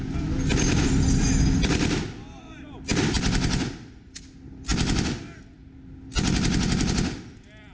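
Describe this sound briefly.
M240B light machine guns and an M2HB .50-caliber heavy machine gun firing repeated short bursts of rapid automatic fire, with brief pauses between bursts.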